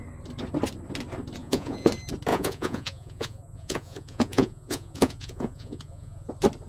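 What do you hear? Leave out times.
Plastic mahjong tiles clicking and clacking against each other and the felt as walls are pushed into place, tiles are drawn and discards are set down.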